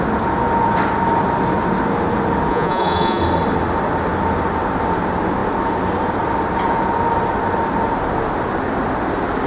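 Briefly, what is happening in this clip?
Steady background noise of a room.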